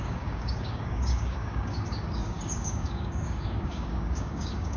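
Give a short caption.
Many small birds chirping: a constant scatter of short, high-pitched chirps that slide down in pitch and overlap one another, over a steady low rumble.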